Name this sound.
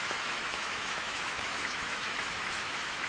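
audience applause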